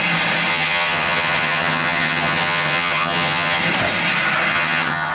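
Standing 1896 Horwich-built steam locomotive hissing steadily with a faint low hum underneath; the hiss softens a little near the end.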